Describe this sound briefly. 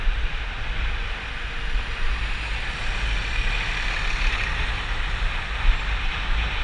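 Wind buffeting the microphone of a moving two-wheeler, mixed with road noise.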